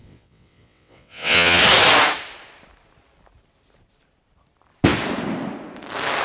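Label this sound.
firework rocket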